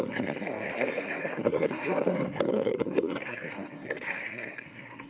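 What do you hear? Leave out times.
Muffled underwater churning and bubbling of a swimmer's strokes and kicks, heard through a submerged camera.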